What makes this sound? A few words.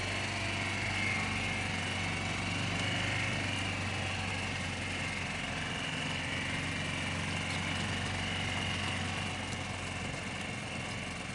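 golf cart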